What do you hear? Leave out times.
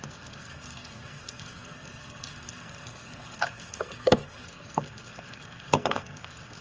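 Washing-up sounds in a stainless-steel sink: scattered knocks and taps of a plastic baby bottle, brush and sponge against the sink and each other.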